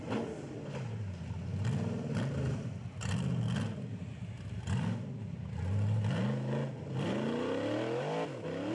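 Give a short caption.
Rock bouncer buggy's engine revving hard as it climbs, its pitch rising and falling again and again as the throttle is worked on and off.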